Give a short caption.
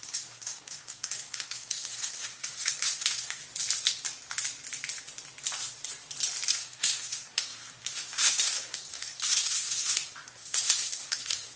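Clear plastic cookie bags crinkling in the hands in quick, irregular crackles as iced cookies are packed into them.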